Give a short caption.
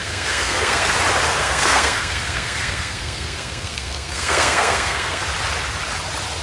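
A steady low hum and hiss, with two soft swells of rushing noise, like surf.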